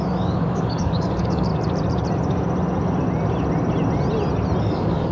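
Songbirds singing: repeated short chirps, a quick run of notes about half a second in, then a steady high trill lasting a couple of seconds, over a steady rushing background noise with a low hum.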